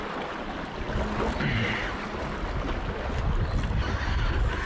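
Steady wash of water with wind noise, and a brief voice sound about one and a half seconds in.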